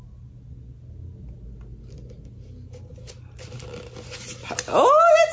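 A dog whining: a high cry that rises sharply in pitch and holds, starting about four and a half seconds in and breaking off near the end, after a few faint rustles of handling.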